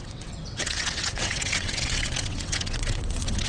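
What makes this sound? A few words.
plastic wrap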